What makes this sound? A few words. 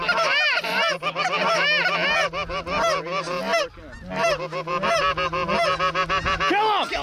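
geese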